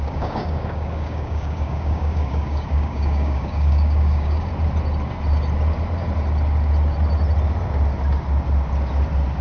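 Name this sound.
heavy machinery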